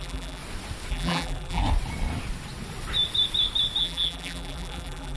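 A small bird gives a quick run of six short, high chirps, evenly spaced at about five a second, some two and a half seconds in. Shortly before it come two soft rustles, about a second and a half and one and a half seconds in, over faint background.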